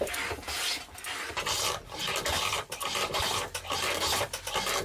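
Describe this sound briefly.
Metal bench plane taking repeated shaving strokes along a wooden board, a rasping, scraping sound.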